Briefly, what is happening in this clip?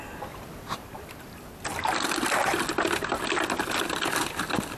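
Water splashing and trickling in irregular bursts as a wet nylon gill net is handled over the side of a small outrigger boat, with a few sharp clicks.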